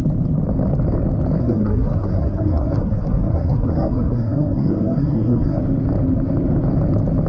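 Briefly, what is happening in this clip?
Steady low rumble of a bicycle ridden over a dirt trail.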